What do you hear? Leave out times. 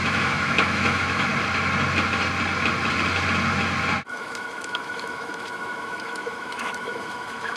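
Sound picked up by a camera inside an underwater housing.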